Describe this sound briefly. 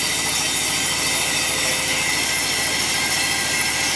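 Vertical band sawmill running, its blade ripping lengthwise through a log being fed along the table, with a steady high whine over the cutting noise.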